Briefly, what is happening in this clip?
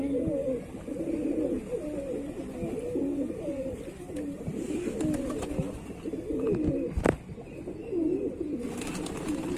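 A flock of domestic pigeons cooing, many birds overlapping into a continuous warbling murmur. A few brief rustles and one sharp click break in.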